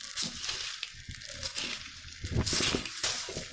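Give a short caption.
Puffed rice and chanachur being tossed and mixed by hand in a stainless steel bowl: irregular crisp rustling and crackling.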